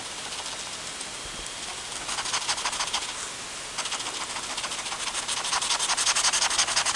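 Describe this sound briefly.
Pen tip scribbling on paper in rapid back-and-forth strokes, filling in a dark area of a drawing. The scratching comes in louder and softer spells.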